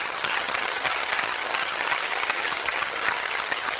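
A large audience applauding, with dense, steady clapping from many hands.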